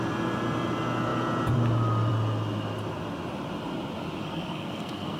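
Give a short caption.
American Rotary AD30 rotary phase converter's idler motor running with a steady hum.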